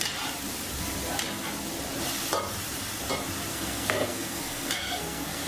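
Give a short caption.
Vegetables and meat sizzling as they stir-fry in a metal wok.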